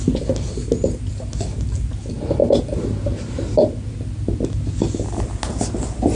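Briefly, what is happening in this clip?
Great Pyrenees gnawing a beef marrow bone: faint scraping and small clicks of teeth on bone.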